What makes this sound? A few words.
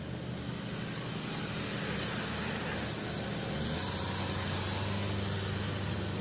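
car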